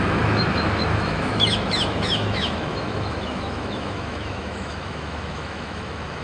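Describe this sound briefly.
Outdoor background sound.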